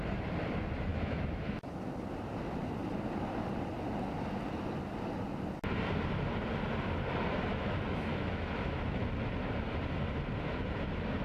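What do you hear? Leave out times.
Mount Bromo's crater vent giving off a loud, steady rushing noise as it pours out a thick plume.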